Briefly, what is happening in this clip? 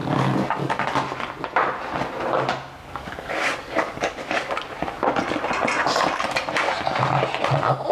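Pekingese dog growling in long bouts as it is handled and harnessed, a sign of its aggression and fear at being groomed.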